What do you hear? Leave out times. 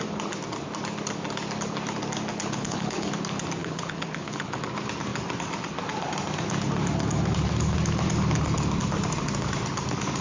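Hooves of two gaited horses (Tennessee Walking Horse type) beating rapidly and evenly on asphalt at a fast singlefoot gait, a quick stream of clip-clops, over a steady low hum.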